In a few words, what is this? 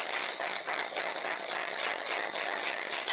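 applause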